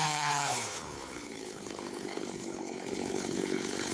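Stihl chainsaw running at high revs, then throttled off about a second in so the engine pitch falls steeply and it settles into a steady idle.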